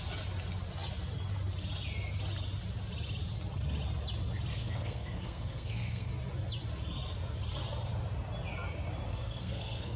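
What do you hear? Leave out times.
Forest ambience: a steady high insect drone.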